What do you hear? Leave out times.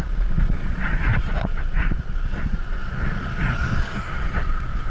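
Motor scooter running along a road, its engine and wind on the bike-mounted camera making a steady rumble with a steady high whine.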